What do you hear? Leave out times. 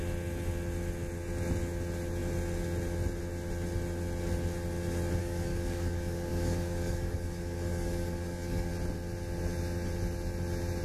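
A 50 hp outboard motor running steadily at cruising speed, pushing a boat across open water, its pitch holding even throughout.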